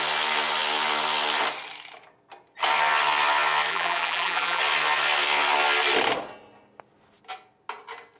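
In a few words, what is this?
electric ratchet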